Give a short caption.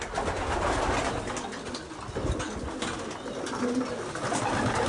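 Domestic pigeons cooing while they feed, with scattered light taps and rustling among them.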